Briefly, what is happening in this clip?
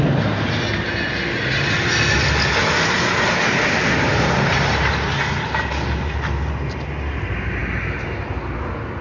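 Excavator's diesel engine running under load while its bucket tears into the building.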